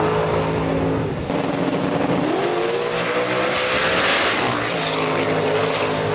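Drag racing cars accelerating hard down the strip at full throttle, engines running at a steady high pitch. About one and a half seconds in, the engine note climbs in pitch with a high whine rising and then falling above it, before settling back into a steady run.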